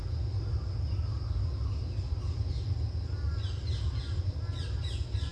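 A steady low rumble, with a bird calling in a run of short, falling chirps, several a second, from about two and a half seconds in.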